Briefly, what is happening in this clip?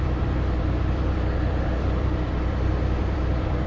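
MAN TGL lorry's six-cylinder diesel engine idling steadily, just revived after standing for over a year and running smoothly.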